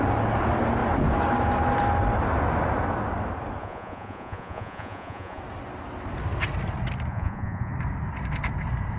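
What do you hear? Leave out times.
A car driving through a parking lot.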